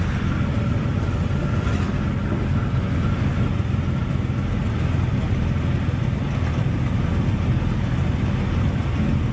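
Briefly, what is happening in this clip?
Motorcycle engines idling with a steady low rumble.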